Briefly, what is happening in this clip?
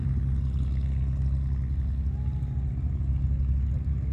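Boeing B-17 Flying Fortress's four radial piston engines at takeoff power, a steady low drone heard at a distance as the bomber rolls and lifts off.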